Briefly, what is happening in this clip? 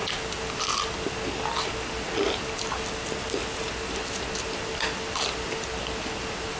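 Biting into and chewing crispy chicharrón, a thick slab of fried pork belly. Quiet, irregular crunches come through the chewing.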